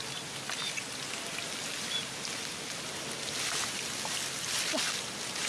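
Hands squelching and sloshing through shallow wet mud, with many small wet clicks and drips, growing louder over the last couple of seconds.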